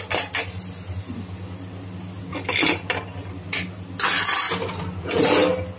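Aluminium pressure cooker lid being twisted loose and lifted off: sharp metal clinks early on, then several loud scrapes of the lid against the cooker's rim.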